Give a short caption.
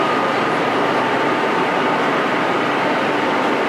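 Madrid Metro 9000-series train standing at a platform with its doors open, its onboard equipment giving a steady hum and hiss.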